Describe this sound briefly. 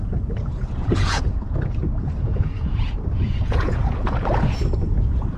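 Choppy river water lapping and splashing against a plastic kayak hull in short irregular slaps, over a steady low rumble.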